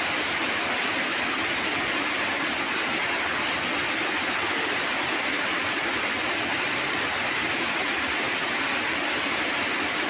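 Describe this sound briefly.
Fast-flowing stream rushing past, a steady, unbroken rush of water.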